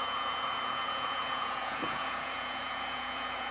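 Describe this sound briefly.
Electric heat gun running steadily, its fan blowing with a thin high whine, as it is passed over wet epoxy resin to heat the pour.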